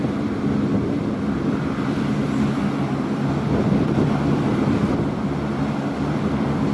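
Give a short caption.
Turboprop engines of a C-130J Super Hercules running steadily on the ground: a constant drone with a steady low propeller hum.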